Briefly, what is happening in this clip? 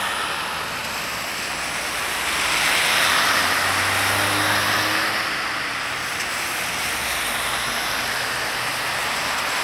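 Road traffic on a wet city avenue.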